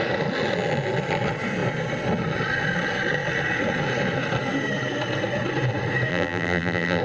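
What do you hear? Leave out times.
Air-driven cold-cutting tool (TFT-Pneumatic A-0301) running underwater, its 5 mm cutting disc grinding through a beam. The sound is a steady, loud whine over a dense rushing noise.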